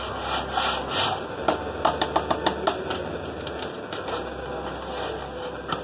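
Hands turning and gripping a foam RC plane fuselage: rubbing and scraping of the foam against the fingers, with a quick run of about six light clicks or taps around one and a half to two and a half seconds in.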